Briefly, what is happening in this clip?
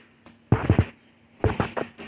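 Irregular knocks, thumps and scrapes of a painted cement lump being handled and shifted about on a wooden table.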